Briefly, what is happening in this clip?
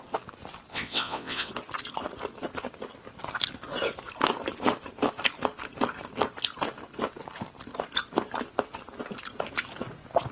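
Close-miked chewing and biting of food, with many small wet mouth clicks and smacks.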